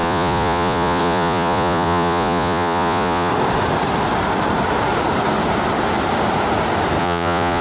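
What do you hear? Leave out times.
Muddy river running high after a flood, water rushing steadily over rocks and stepping stones.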